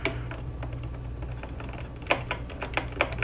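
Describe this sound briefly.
Small screws being backed out of a computer's kickstand bracket with a hand screwdriver: a string of irregular light clicks and scrapes over a steady low hum.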